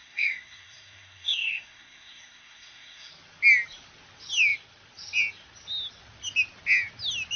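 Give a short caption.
Green-winged saltator (trinca-ferro) singing.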